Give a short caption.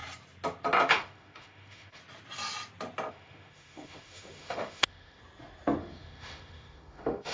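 Pine boards being laid onto steel bar clamps and pushed edge to edge: irregular wooden knocks and scrapes.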